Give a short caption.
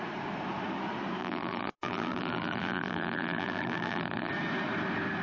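Skymark Boeing 737-800's twin CFM56 turbofan engines running loud and steady for takeoff.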